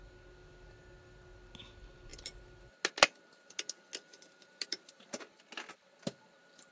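Sharp clinks and clicks of glass seasoning bottles and their caps being handled while fried rice is seasoned, a dozen or so scattered taps with the loudest about two and a half seconds in. A low steady hum underneath cuts off just before the clinking starts.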